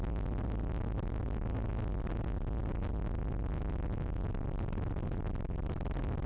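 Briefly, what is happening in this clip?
Loud, steady riding noise from a moving vehicle, picked up by a camera mounted on it: a rumble of wind and road noise with the vehicle running underneath.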